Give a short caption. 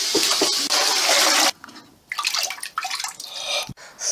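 Toilet flushing.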